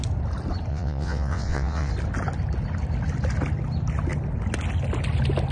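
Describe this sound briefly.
A hooked bullhead splashing at the pond's surface as it is reeled in.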